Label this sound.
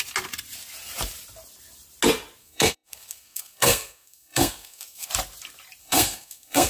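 chopping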